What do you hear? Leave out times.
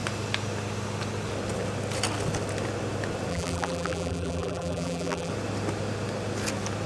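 Scattered clinks and scrapes of a spatula working against a stainless steel mixing bowl.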